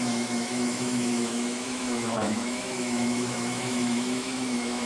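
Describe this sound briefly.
A vacuum motor runs at a steady pitch.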